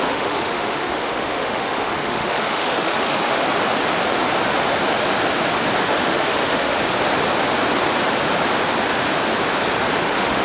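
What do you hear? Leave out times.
A river in flood, its fast, swollen current making a steady rushing sound.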